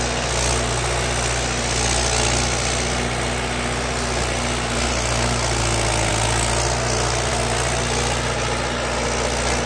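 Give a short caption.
Mahindra 575 DI tractor's four-cylinder diesel engine running steadily under heavy load while pulling a loaded trolley.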